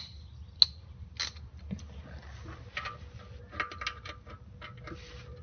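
Socket ratchet clicking as the oil drain plug is snugged tight: three single clicks a little over half a second apart, then two short quick runs of clicks.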